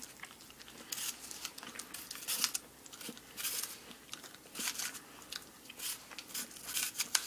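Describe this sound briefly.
A dog biting into a hand-held raw apple and chewing the pieces.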